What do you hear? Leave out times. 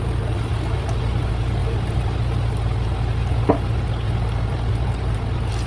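Urad dal vadas deep-frying in hot oil in a pan: a steady sizzle and bubbling, with a few light clicks along the way.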